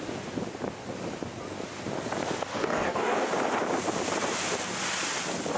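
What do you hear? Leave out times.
Wind buffeting the microphone in gusts on the open deck of a moving ferry, over the rush of water and the wake along the hull.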